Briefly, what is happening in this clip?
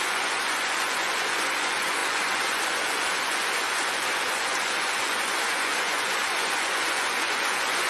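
Steady rain, an even hiss with no separate drops standing out.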